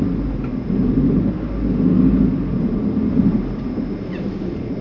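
A small van's engine and drivetrain heard from inside the cab, running at low speed while it is manoeuvred into a parking space: a steady low rumble that rises and falls a little.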